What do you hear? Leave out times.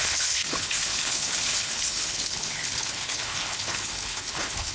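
Leaf-wrapped hilsa parcels sizzling on a hot clay pan.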